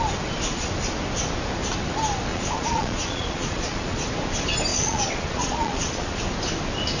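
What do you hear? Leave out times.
Wild birds chirping.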